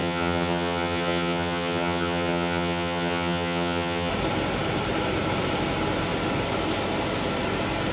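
Laser engraving machine running steadily as it marks a cup: an even whirring hiss with a low hum.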